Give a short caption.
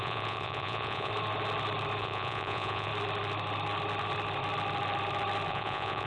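Motor scooter engine running steadily while riding at cruising speed: a constant low drone with a steady whine above it, holding a nearly even pitch throughout.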